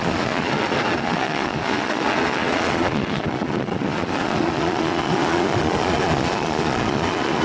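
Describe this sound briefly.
Jet engines of Airbus A321neo airliners running at low taxi thrust, a steady rushing hum, with gusty wind buffeting the microphone.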